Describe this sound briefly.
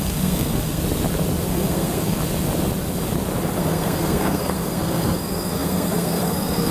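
DJI F450 quadcopter's electric motors and propellers humming steadily with a faint high whine, heard from the camera on board, with wind noise on the microphone.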